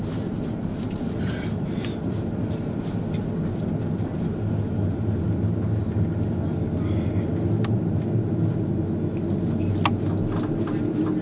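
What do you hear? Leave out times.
Cabin noise of an Airbus A330-200 taxiing, heard from a window seat over the wing: a steady low rumble of engines and airframe.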